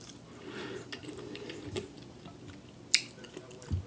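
A person chewing a mouthful of chicken Alfredo pasta with broccoli, close to the microphone, with soft wet mouth sounds. A single sharp click comes about three seconds in, and a low thud follows shortly after.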